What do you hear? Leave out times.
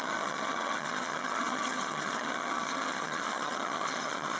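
John Deere tractor pulling a Claas Quadrant 3200 large square baler while baling straw: the engine runs steadily under load, with repeated knocks and clatter from the baler's mechanism.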